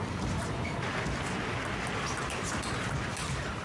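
Indoor arena ambience between table tennis points: a steady hum of crowd and hall noise with scattered faint clicks.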